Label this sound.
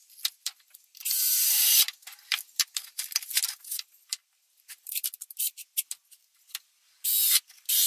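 cordless drill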